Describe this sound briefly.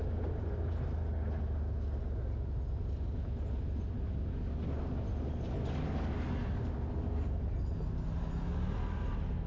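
Side-by-side off-road vehicle's engine running while driving a dirt trail, its pitch rising and falling as the throttle changes, over a steady rumble of the vehicle moving.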